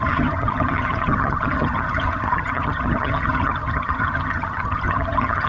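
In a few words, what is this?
water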